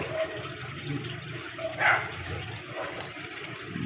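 Steady running-water noise, such as aquarium water or aeration, with a short louder sound about two seconds in.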